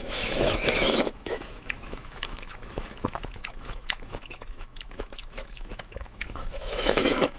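Juicy bites into ripe watermelon flesh eaten straight from the rind, then wet chewing. Two longer, louder bites come about half a second in and near the end, with soft wet chewing clicks between them.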